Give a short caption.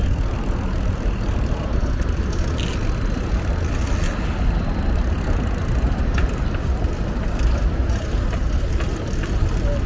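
Steady low rumble of road traffic and moving air heard while riding a bicycle, with a few faint clicks.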